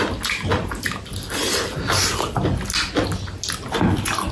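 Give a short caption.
A person chewing mouthfuls of rice and vegetables close to the microphone, full of soft, quick mouth clicks, while mixing food with the fingers.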